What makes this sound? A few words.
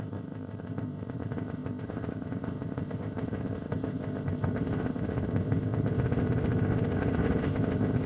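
motorcycle engine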